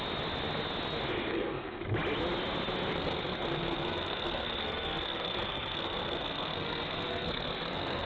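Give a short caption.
Syma X5C-1 toy quadcopter's small motors and propellers whining steadily, heard through its own onboard camera, the pitch wavering as the motors speed up and slow down.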